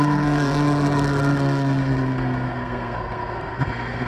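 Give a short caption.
Motorcycle engine on a downhill ride.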